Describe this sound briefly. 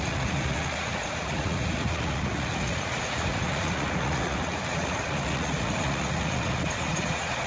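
Small rice combine harvester running steadily as it cuts and threshes a standing rice crop, a continuous low engine drone with machinery noise.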